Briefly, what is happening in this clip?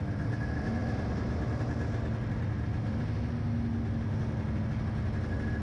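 Several snowmobile engines running at once on a race start line, holding a steady low throttle with small rises and falls in pitch.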